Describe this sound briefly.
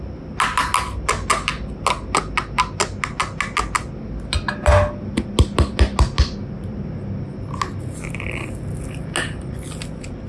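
Small hard-plastic flower-shaped clay boxes handled and opened.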